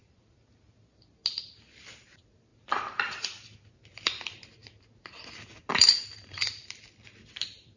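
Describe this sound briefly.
Close-up handling of small plastic toy containers: irregular clicks, taps and short scraping rustles.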